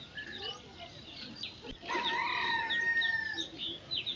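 A rooster crowing once, about two seconds in, one call held for about a second and a half. Small birds chirp throughout.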